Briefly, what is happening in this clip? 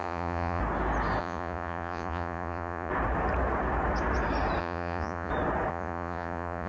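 Outdoor morning ambience: a steady low background rush, with small birds giving brief scattered chirps and calls over it.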